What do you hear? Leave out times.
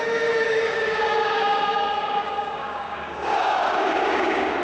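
Football supporters in a stadium singing and chanting: a held sung line first.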